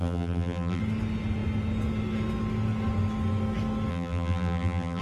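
Tractor engine running steadily under load, heard from inside the cab while it pulls a vertical-tillage tool across the field. The low rumble and the hum above it stay constant throughout.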